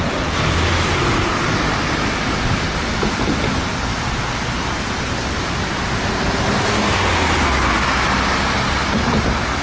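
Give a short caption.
Road traffic.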